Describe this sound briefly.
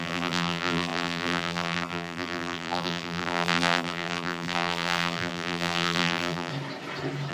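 Hands scrubbing and sloshing clothes in a plastic basin of soapy water, with irregular splashes, over a steady low hum.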